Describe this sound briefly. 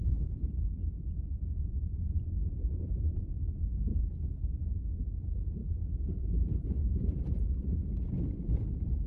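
Steady low rumble of a car driving on a gravel road.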